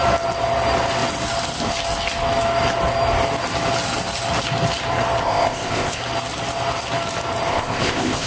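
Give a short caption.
Vacuum cleaner running steadily, with the crunchy crackle of confetti and grit being sucked up off a shag rug.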